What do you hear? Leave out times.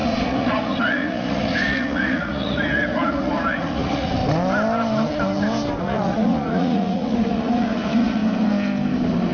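Several autograss race cars' engines revving together as the pack races around the dirt oval, their pitches rising and falling as the cars accelerate and ease off.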